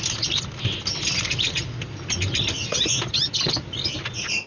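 An aluminium pot lid clinks as it is set on the pot, then small birds chirp on and off, mixed with scattered light ticks.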